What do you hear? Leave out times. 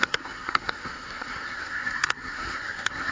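Motorcycle riding at road speed, recorded by an onboard camera: a steady engine drone mixed with wind rush on the microphone, broken by many short sharp clicks.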